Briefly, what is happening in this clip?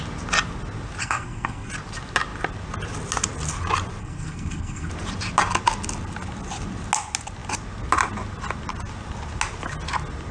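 Wire cutters snipping and tearing through the pleated element of an oily engine oil filter.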